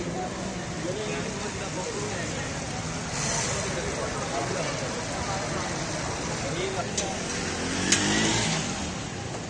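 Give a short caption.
Busy street-food stall ambience: indistinct voices over steady road-traffic noise.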